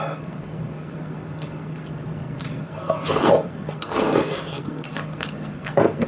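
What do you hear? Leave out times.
Close-up eating sounds of instant black-bean noodles.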